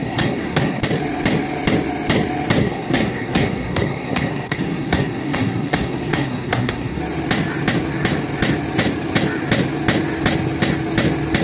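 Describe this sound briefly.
Hand hammer striking a red-hot steel sickle blade, made from an old tractor plow spring, on a block anvil.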